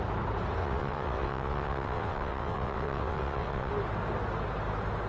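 Steady low rumble and rushing noise of a boat under way, with a few faint short squeaks on top.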